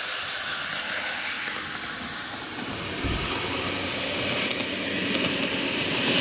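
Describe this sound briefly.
TOMIX N gauge model trains running on sectional track.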